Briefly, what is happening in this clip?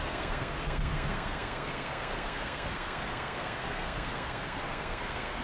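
Steady heavy rain.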